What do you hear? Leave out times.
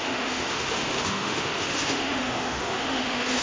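Shark upright vacuum running steadily on carpet, its motor humming under the rush of air. Now and then there is a short crackle as bits of debris are sucked up, in several clusters.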